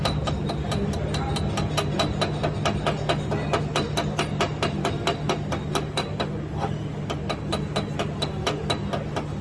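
Welder's chipping hammer striking slag off a weld on steel, rapid sharp metallic knocks at about four a second, over a steady low hum.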